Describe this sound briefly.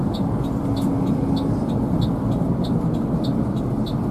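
Inside the cabin of a three-axle coach under way: a steady diesel engine and road rumble.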